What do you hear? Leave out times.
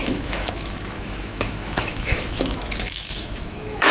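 Small knife slitting the seal on a cardboard smartphone box: scattered light scrapes and clicks.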